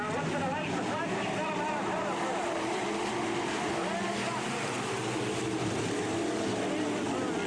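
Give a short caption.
A pack of dirt-track sport modified race cars running at full throttle, their engines rising and falling in pitch as the cars accelerate down the straights and lift for the turns.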